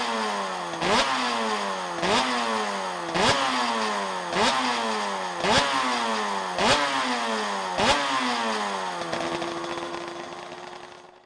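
Suter MMX500's 576cc V4 two-stroke engine being blipped over and over, about once a second, the revs jumping up and sliding back down each time. Near the end the revs hold a steady note and fade away.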